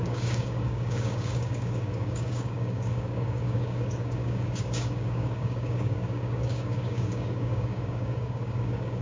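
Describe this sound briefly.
A steady low hum, like a motor or fan running, with a few faint short rustles or taps of handling at the sink.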